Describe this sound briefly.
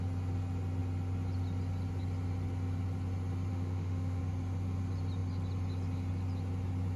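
CAT M318D wheeled excavator's diesel engine running steadily at a constant speed as its hydraulics raise the high-rise cab.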